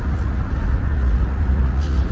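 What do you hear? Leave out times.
Road traffic on a busy multi-lane city street: a steady rumble of passing vehicles.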